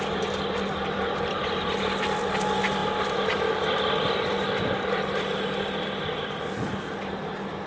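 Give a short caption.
Steady low mechanical drone of distant engines across the harbour water.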